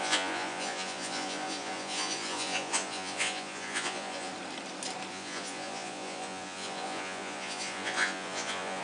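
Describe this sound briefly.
Three cats eating dry kibble from one shared bowl: irregular crunching and small clicks of kibble against the bowl.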